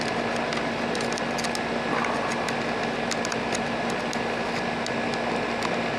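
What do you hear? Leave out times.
A small screwdriver tip scraping and clicking against a chainsaw guide bar, picking out plastic debris jammed in the bar's groove and nose bearing: scattered light clicks over a steady hum.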